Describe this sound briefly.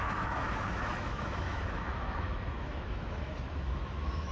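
Metra Electric bilevel electric commuter train running on the tracks, with steady rumble and thin high wheel squeals.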